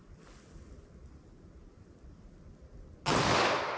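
A single .45 ACP +P pistol shot (230-grain hollow point) about three seconds in, a sharp report followed by an echo that fades away.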